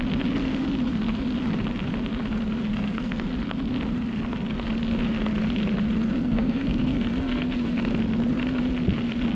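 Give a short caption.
Bicycle rolling along a dirt trail: steady rushing tyre and wind noise on the camera microphone.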